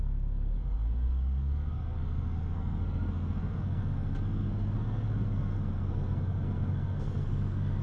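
Box truck's engine heard from inside the cab, pulling away from a standstill: idling at first, then rising in pitch about half a second in as the truck accelerates, and running steadily under load.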